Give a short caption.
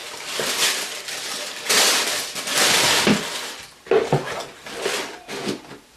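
Tissue paper rustling and crinkling as sneakers are taken out of a cardboard shoe box, with knocks and taps from the box and shoes being handled.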